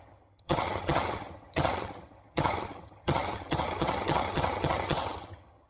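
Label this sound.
pistol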